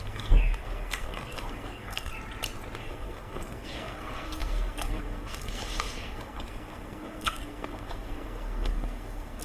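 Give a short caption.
Close-miked chewing and wet mouth sounds of someone eating rice with fish curry, with small clicks and squishes throughout.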